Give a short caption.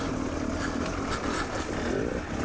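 Beta 300 RR two-stroke dirt bike engine running at low revs over rocky ground, the revs rising and falling with constant short throttle changes.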